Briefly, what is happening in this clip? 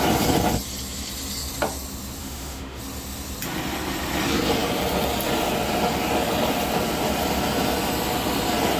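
Butane blowtorch on a portable gas canister burning with a steady hiss, searing mackerel fillets.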